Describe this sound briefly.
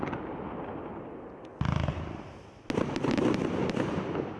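Primed Pyrotechnics Flashy 80-shot compound barrage firing.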